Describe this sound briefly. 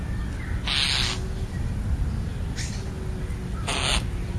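Crows calling: about eight short, harsh caws at irregular intervals, with faint chirps of small birds between them.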